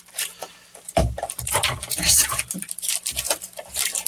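Fingernails picking and scratching at the plastic shrink-wrap on a small cardboard box, giving scattered faint crinkles and ticks. A soft knock comes about a second in.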